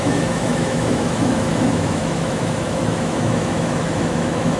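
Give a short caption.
A 305 series electric multiple unit pulling slowly into the platform, running with a steady electric hum over rolling wheel noise.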